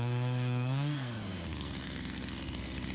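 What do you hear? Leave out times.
Chainsaw cutting through a dead beech log.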